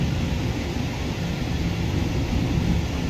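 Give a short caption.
Distant jet airliner's engines giving a steady low rumble as it climbs away after takeoff.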